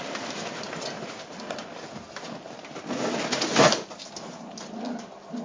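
A five-week-old Shetland sheepdog puppy making soft vocal sounds, with one louder sudden noise about three and a half seconds in.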